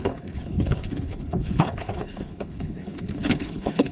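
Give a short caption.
Scattered knocks and clatter of a plastic cooler and a caught fish being handled in an inflatable boat, over a steady rumble of wind on the microphone.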